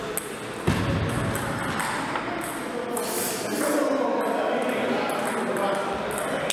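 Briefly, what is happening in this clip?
Table tennis rallies: repeated sharp clicks of the ball striking the paddles and the table, with people's voices talking in the background throughout.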